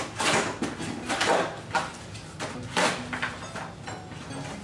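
Cardboard toy packaging being handled and pulled open by hand: irregular scraping and rustling noises, the loudest about one and a half seconds in and again near three seconds.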